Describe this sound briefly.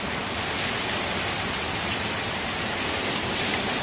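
Heavy rain pouring down steadily, a dense hiss with scattered drop ticks.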